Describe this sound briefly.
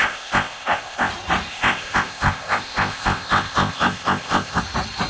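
BR Standard Class 4 2-6-4 tank locomotive 80151 working hard as it approaches.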